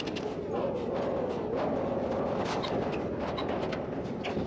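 Light clicks and taps of small hardware being fitted by hand against the baler's sheet-metal panel, over a low hoot that wavers up and down about once a second.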